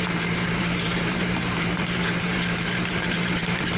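Metal spoon stirring and scraping a dry seasoning-salt mix in a bowl, with many small scrapes and clicks. Underneath is a steady low hum with a hiss.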